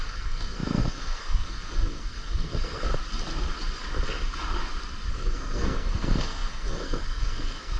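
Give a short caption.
Muffled water sloshing and rumbling with scattered clicks and knocks, heard through an action camera held just under the sea surface.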